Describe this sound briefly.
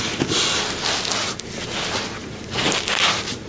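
Soft irregular rubbing and rustling on a binaural microphone's ear during an ASMR ear cleaning.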